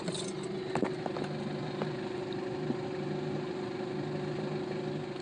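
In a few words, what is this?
handling noise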